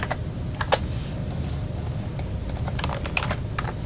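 Computer keyboard keystrokes: a few keys at the start, one sharper click about a second in, and a quick run of keys near the end, over a low steady hum.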